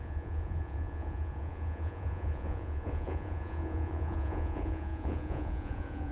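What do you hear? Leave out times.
Running sound of a Seibu 2000 series field-chopper-controlled electric train, heard from inside the motor car.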